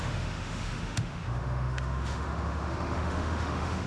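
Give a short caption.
Steady road traffic running close by, with sharp irregular knocks of a heavy knife chopping into palmyra palm fruits.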